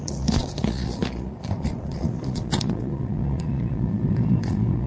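Handling noise on a hand-held phone: a sharp click about half a second in, a brief rustle, and a few smaller clicks, over a steady low hum that grows slightly louder near the end.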